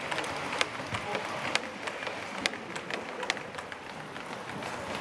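Model train running along a layout track: sharp clicks at uneven intervals, several in the first three and a half seconds, over a steady hiss.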